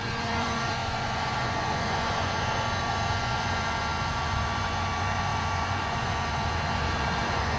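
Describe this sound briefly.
A 1500-watt electric heat gun running steadily, its fan blowing a steady whine of hot air over vinyl decals on car paint.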